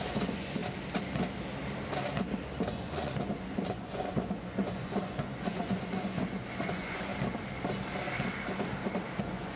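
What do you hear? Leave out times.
Drill team's boots striking concrete in step as the formation marches, a run of sharp footfalls over a steady low hum.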